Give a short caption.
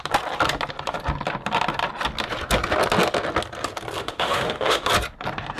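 Clear plastic blister packaging crinkling and crackling with many sharp clicks and snaps as an action figure is pulled out of its split plastic tray.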